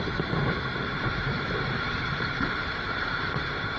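Steady outdoor background rush, with a few light clicks and one soft, short thump about two and a half seconds in.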